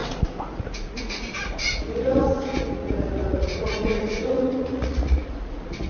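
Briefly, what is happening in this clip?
Indistinct voices in a large hall, faint and in the background, with a few sharp clicks now and then.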